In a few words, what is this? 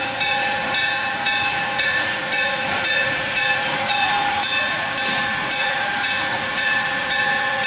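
steam locomotive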